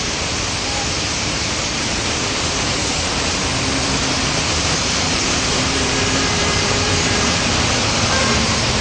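Massed chatter of a European starling roost: thousands of birds together making a steady, dense hiss, with a low rumble beneath.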